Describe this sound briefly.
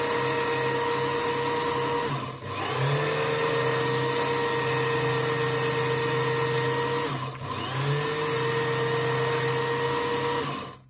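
Small bench lathe running with a steady high whine while turning a bakelite prayer bead.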